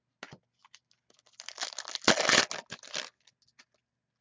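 Trading-card pack wrapper being torn open and crumpled: a dense crinkling burst of about a second and a half in the middle, with light clicks of card handling before and after it.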